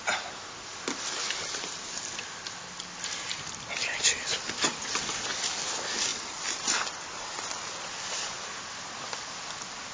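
Rustling handling noise with several short sharp knocks and clicks, the loudest just after the start and around four and a half seconds in.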